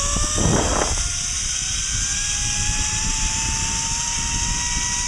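Zip line trolley wheels running along the steel cable, a whine that climbs steadily in pitch as the rider picks up speed, over a low rumble.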